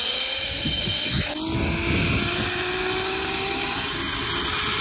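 Zipline trolley pulley running along the steel cable, giving a thin whine that slowly rises in pitch as the rider picks up speed, over a steady rushing noise.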